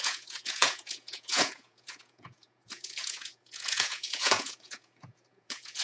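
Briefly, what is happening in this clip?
Foil trading-card packs crinkling and tearing as they are ripped open and handled, in repeated short bursts of crackling.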